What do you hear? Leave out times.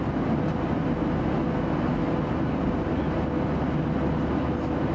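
Cabin noise of a passenger jet in cruise: a steady, loud drone of engines and airflow, with one held hum running through it.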